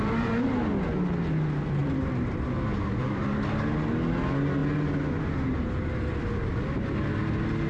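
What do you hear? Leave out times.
Ski-Doo Renegade 850's two-stroke twin engine running under way, a new crate engine being broken in; its pitch rises and falls again and again as the throttle is worked.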